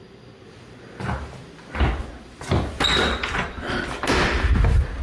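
A door being handled and opened: a string of knocks and clicks from its handle and latch, the sharpest about three seconds in, then a longer scraping sweep a second later as it swings.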